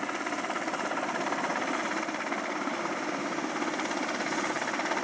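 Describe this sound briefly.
Sikorsky helicopter hovering: loud, steady rotor and turbine noise with a fast, even beat from the blades.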